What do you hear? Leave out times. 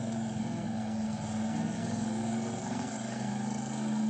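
1969 Chevelle SS's 396 big-block V8 doing a burnout, revved hard against the spinning rear tyres.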